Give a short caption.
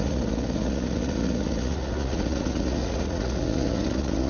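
Off-road vehicle engine running while riding a trail, its revs rising and falling a few times.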